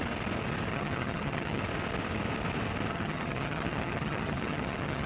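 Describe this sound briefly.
UH-1Y Venom helicopter in flight, its twin turboshaft engines and four-blade rotor making a loud, steady wash of noise with a faint steady whine, as heard at the open cabin door.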